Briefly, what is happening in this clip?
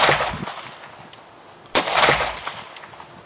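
Hi-Point C9 9mm pistol firing 115 grain ball.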